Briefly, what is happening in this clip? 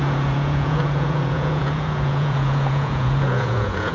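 Engine of a 2JZ inline-six swapped into a Nissan 370Z, heard inside the cabin over road and wind noise, holding a steady note while cruising.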